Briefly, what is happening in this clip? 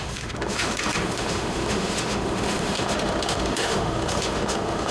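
Sharp mechanical clicks and clacks at irregular intervals.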